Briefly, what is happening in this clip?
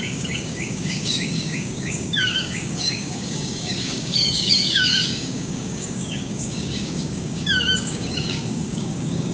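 Rainforest ambience.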